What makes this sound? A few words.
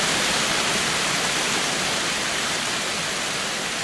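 waterfall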